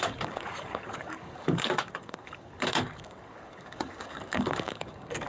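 A run of sharp knocks and thumps against the boat, the loudest three in the first three seconds and lighter ones after. They come from a freshly hooked scabbard fish thrashing on the handline as it is hauled up against the hull.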